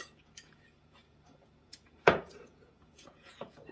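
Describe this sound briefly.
Tableware clatter: a spoon and chopsticks clicking against a bowl and plate in a few short ticks.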